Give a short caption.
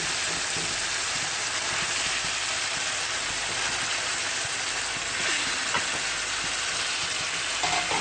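Chicken pieces and tomatoes sizzling steadily in hot oil in a metal karahi, with a spatula scraping and knocking against the pan a few times.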